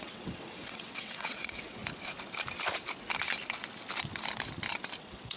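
Hands working the plastic cap of a can of Sea Foam motor treatment: a scatter of small, irregular clicks and crackles.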